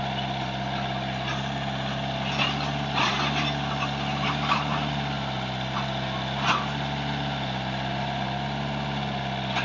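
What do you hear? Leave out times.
Mini excavator's diesel engine running steadily as the machine travels on its tracks.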